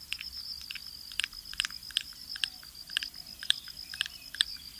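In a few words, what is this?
puffer fish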